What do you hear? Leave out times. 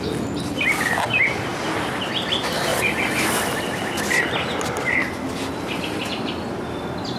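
Small songbirds chirping and calling, short chirps and a few brief trills scattered throughout, over a faint steady outdoor hiss with occasional soft clicks.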